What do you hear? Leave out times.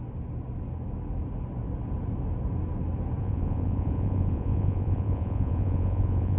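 Car driving on a highway, heard from inside the cabin: a steady low rumble of engine and tyre noise that grows gradually louder.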